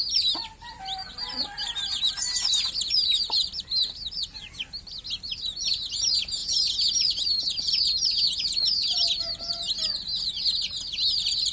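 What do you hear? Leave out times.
A brood of young chicks peeping constantly while they peck at feed: many overlapping short, high, falling peeps.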